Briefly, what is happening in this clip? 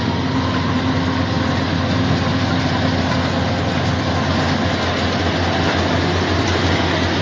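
Yanmar rice combine harvester running while cutting rice, a steady engine and machinery noise that grows slowly louder as the machine comes closer.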